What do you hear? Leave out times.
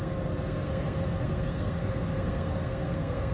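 Steady airliner cabin noise during descent: a low, even rush of jet engines and air flowing past the fuselage, with a constant mid-pitched tone running through it.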